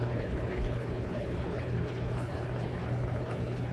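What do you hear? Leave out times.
Steady low hum with an even hiss over it, and a few faint light taps.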